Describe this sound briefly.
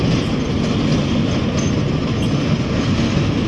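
Heavy road-maintenance machine clearing ice from a road.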